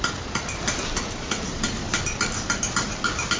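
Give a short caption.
Leftover alcohol fuel being drained from an aluminum bottle stove into a plastic measuring cup.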